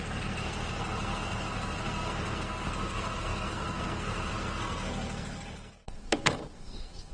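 Delahaye 135's straight-six engine idling steadily, fading in at the start and out about five seconds in. After a cut, a sharp clack and short falling whir as the semaphore trafficator arm flicks out from the body, followed by a few light ticks.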